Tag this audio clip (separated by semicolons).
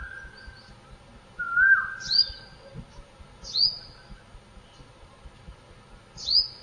2021; Bengaluru; bengaluruconfinementsoundscape; bird; birdcalls; birds; cuckoo; evening; field-recording; india; Indian-bulbul; Karnataka; march; urbanscape